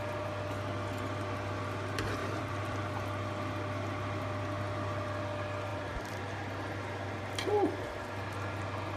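A metal spoon stirring chunks of pork and sausage through a thick tomato gravy simmering low in a cast iron pot, over a steady low hum, with two light clinks of the spoon against the pot.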